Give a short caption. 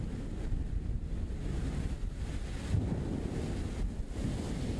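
Heavy rain and strong gusting wind of a severe thunderstorm, a loud, steady rushing noise.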